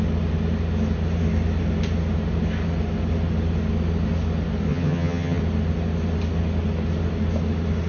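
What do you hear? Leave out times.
A steady low mechanical hum, even throughout.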